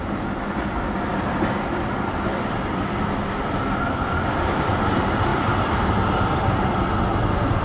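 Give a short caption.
Electric city tram running past alongside.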